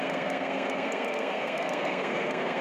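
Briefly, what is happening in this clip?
Tokyo Metro Namboku Line subway train running through a tunnel, heard from inside the car: steady rumbling running noise with an even hum.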